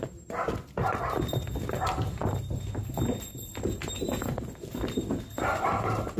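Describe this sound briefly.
A cow's hooves knocking irregularly on hard-packed ground and brick paving as she walks.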